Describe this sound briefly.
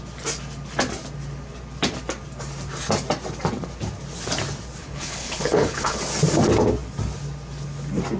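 Cardboard graphics-card box being handled: scattered taps and clicks.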